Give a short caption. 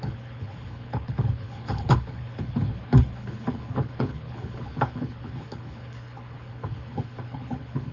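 Scattered clicks and knocks of hardware and a tool being handled.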